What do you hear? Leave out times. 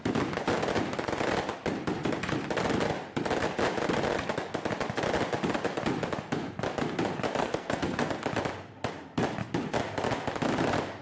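A long barrage of fireworks.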